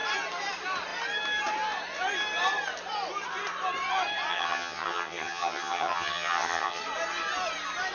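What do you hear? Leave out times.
Many overlapping voices of a boxing crowd talking and shouting at once, with no single clear speaker, over a steady low hum.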